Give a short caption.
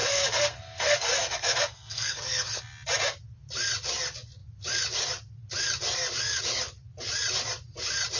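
Standard RC servos (an Airtronics 94102 and a Tower Hobbies TS-53, with a Futaba S3010 high-torque servo) whirring through repeated moves, short runs of motor-and-gear whine broken by brief stops. They run on a 1S 3.7 V LiPo and the moves show no sign of weakening.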